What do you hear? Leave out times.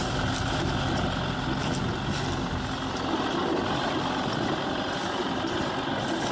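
Kubota M6040SU tractor's four-cylinder diesel engine running steadily under load while pulling a disc plough through grassy ground, with frequent short clicks and rattles over the engine note.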